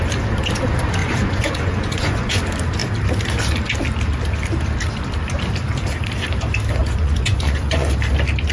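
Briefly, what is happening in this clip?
Blue Dutch Shepherd puppies lapping and slurping milky food from a foil pan: faint, many small wet clicks.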